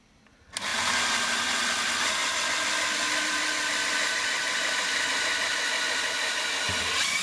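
Power drill running a 3/16-inch bit into the pressure-switch port of a furnace inducer housing. It starts abruptly about half a second in, runs steadily, and rises briefly in pitch near the end. The port is being drilled out so that water droplets cannot block the pressure-switch hose, the cause of the code 31 pressure-switch fault.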